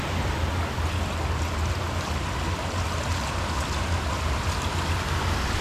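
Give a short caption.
Steady rush of water pouring through a small concrete drainage channel, mixed with a low rumble of wind buffeting the microphone.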